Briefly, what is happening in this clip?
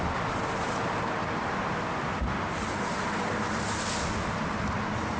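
Steady outdoor traffic noise.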